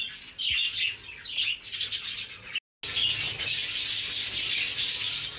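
A flock of budgerigars chirping and chattering in an aviary. The sound cuts out for a moment about halfway, then the chatter comes back denser.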